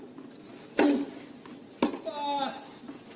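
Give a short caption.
Tennis ball being struck by rackets during a rally on a clay court.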